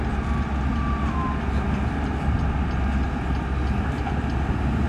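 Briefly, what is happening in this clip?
Excavator diesel engine running steadily under hydraulic load with a low hum throughout.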